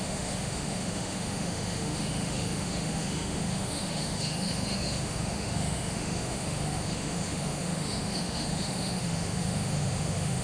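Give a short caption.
Rural outdoor ambience.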